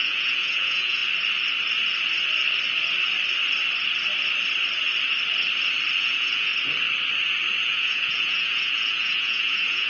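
Steady, dense chorus of night insects calling from the shrubbery, an unbroken high-pitched chirring that does not let up.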